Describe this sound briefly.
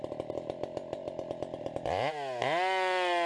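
Husqvarna 372 two-stroke chainsaw cutting through a cottonwood trunk.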